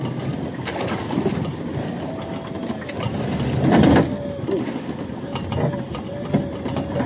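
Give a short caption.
Small fishing boat's engine running steadily with a slightly wavering note, while a lobster pot is handled on deck.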